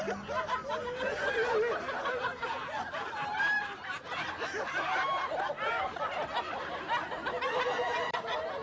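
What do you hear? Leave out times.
Contagious laughter spreading through a group of passengers: many people giggling and snickering at once, with overlapping bursts of laughter from several voices throughout.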